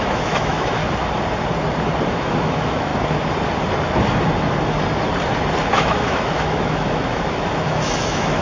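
Steady wind on the microphone and water noise, with a low, even engine hum underneath.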